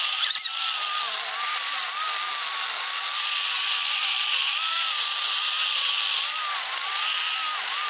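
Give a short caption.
WORX WG305 14-inch corded electric chainsaw cutting down through a birch log under load: a steady whine whose pitch wavers slightly as the chain bites.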